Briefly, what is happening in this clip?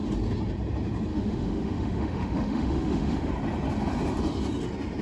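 Freight cars of a mixed freight train rolling past: a steady, loud rumble with wheels clacking on the rails.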